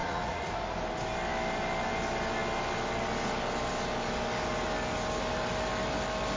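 Yamaha Wolverine 450 ATV's single-cylinder four-stroke engine running hard at a steady high pitch while the quad accelerates at speed, with a dense rushing noise over it.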